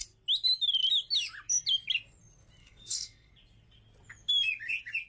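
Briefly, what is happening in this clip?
Oriental magpie-robin singing.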